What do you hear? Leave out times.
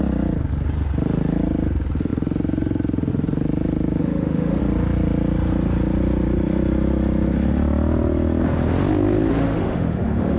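Dirt bike engine running close up under constantly changing throttle, its note rising and falling.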